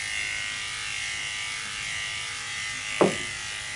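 Electric dog grooming clipper running with a steady high hum as it trims a toy poodle's coat; a short thump about three seconds in.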